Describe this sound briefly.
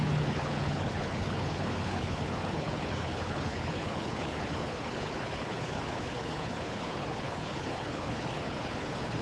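Steady outdoor background hiss with passing road traffic.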